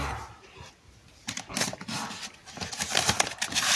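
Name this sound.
paper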